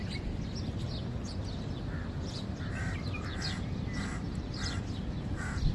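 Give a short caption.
Birds calling over a steady low background noise: short high chirps throughout, with a few groups of harsher, lower calls.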